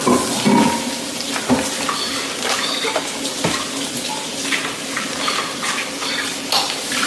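Paper wrapper of a stick of butter rustling and crinkling as it is peeled off by hand, with a few small clicks and knocks, over a steady hiss.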